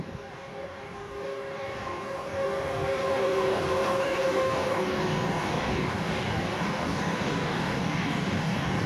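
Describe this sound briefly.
A Newag Gama 111Ed electric locomotive passes close by.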